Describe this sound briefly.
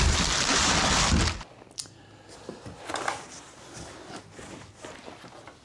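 Crumpled packing paper and bubble wrap rustling and crinkling as they are handled and pulled out of a cardboard box.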